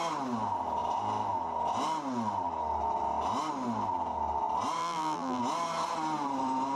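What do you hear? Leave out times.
Losi MTXL's two-stroke gas engine running on a stand, revved in about half a dozen short throttle blips.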